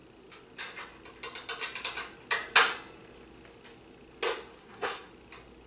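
Metal parts of a spring-loaded hood filter locking handle clicking and clinking against a stainless steel baffle filter as it is fitted by hand. A run of light clicks is followed by two louder clanks about two and a half seconds in, and two more clinks a couple of seconds later.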